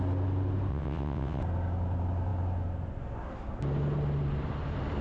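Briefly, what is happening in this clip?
Heavy lorry's diesel engine running steadily under way, a deep drone whose pitch drops and rises in a few sudden steps.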